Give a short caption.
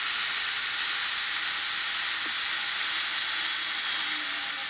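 Electric drill boring a small pilot hole through sheet metal.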